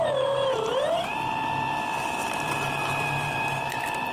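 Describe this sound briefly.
Scratch-built 1/10 scale RC Volvo EC300D excavator's motor whining steadily, its pitch sagging and recovering several times as it comes under load while the arm digs, lifts and swings.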